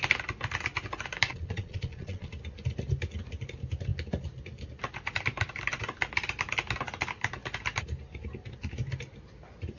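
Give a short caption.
Steady typing sound test on a DIY 40% mechanical keyboard built on a Contra PCB, in a faux-leather-covered cardboard case filled with foam.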